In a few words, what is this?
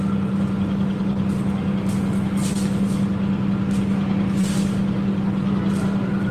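machine hum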